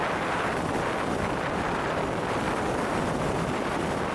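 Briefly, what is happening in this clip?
Wind rushing over the microphone of a DJI F450 quadcopter's onboard camera in fast flight, over the steady hum of the drone's motors and propellers.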